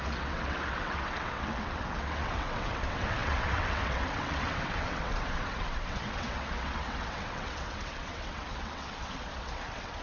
Bratislava-Old Town, Slowakei - prazska 01
Bratislava, Slovakia, 2 April 2016